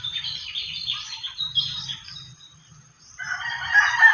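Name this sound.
rooster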